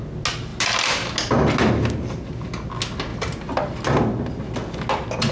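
Small metal chain clinking and rattling as it is hooked onto a washer's plastic control console to hold it tilted back, with light plastic knocks from handling the console. The clinks come in scattered clusters rather than as a steady sound.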